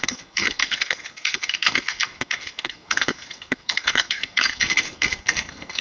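Typing on a computer keyboard, the keys clicking in quick, irregular runs with short pauses between them.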